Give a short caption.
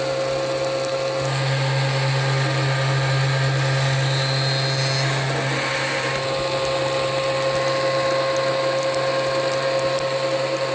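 CNC router spindle driving a 16 mm four-flute end mill through a thick block of PE500 polyethylene.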